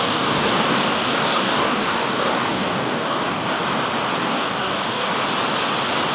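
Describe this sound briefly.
Ocean surf breaking and washing up a sandy beach: a steady rushing hiss that does not let up.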